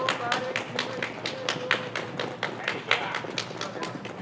Soundscapes > Urban
Entrenamiento Valparaiso
Vocal sound of the voice and whistle of a sports coach. On the back we can hear people running for a short span of time.
America, Chile, field, recording, South, sports, training, Valparaiso